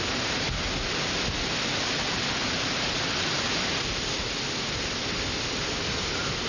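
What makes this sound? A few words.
wind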